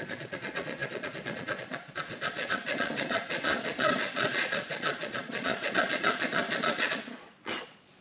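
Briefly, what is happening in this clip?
Round file rasping quickly back and forth on the coped end of painted wooden trim, cleaning the cut back to the pencil line.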